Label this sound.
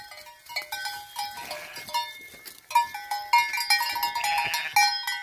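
sheep bell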